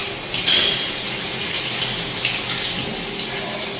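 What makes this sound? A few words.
faucet water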